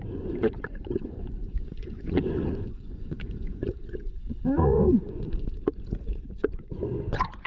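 Muffled underwater sound picked up by a camera in its housing: a dull, low water rush with scattered clicks. About four and a half seconds in comes a brief pitched tone that rises and then falls.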